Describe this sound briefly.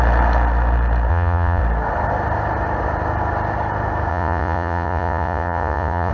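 21-foot HCM jet boat's engine running steadily under way, with water rushing past the hull and the pitch shifting now and then.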